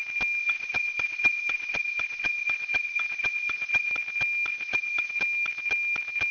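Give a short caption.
NOAA-19 weather satellite APT downlink as heard from an RTL-SDR receiver.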